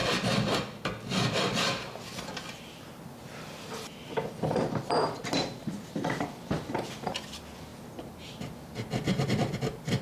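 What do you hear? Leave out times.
Wood being abraded, a tool rubbing and scraping against the wood in spells of rapid strokes with short pauses between them.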